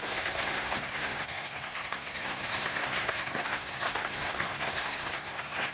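Hailstorm: hailstones falling steadily, a dense stream of small ticks and clicks over an even hiss.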